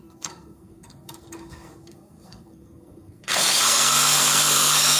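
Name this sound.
jigsaw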